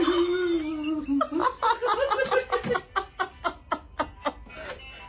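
A woman laughing: a long drawn-out vocal sound breaks, about a second in, into a run of quick, even laughs, about four a second, that fade out near the end.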